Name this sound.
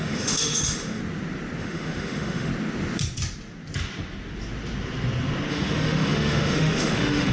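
rumble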